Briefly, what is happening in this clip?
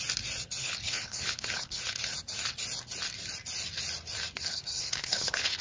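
Diton aerosol spray-paint can hissing as clear coat is sprayed, in many short bursts with a few brief pauses; the can is nearly empty.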